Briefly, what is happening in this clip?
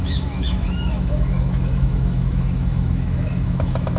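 Small birds chirping repeatedly in short arched notes.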